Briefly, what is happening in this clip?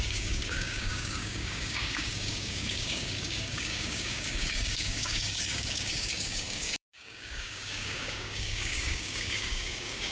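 Swimming-pool water splashing and running in a steady hiss, with a low hum underneath.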